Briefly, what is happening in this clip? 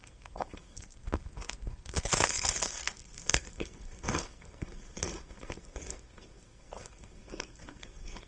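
Close-miked biting and chewing of a kouign-amann, its caramelized, crisp sugar crust crunching between dense small chewing clicks.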